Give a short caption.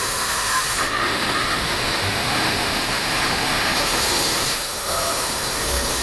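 Large angle grinder with a diamond blade cutting through a black granite slab.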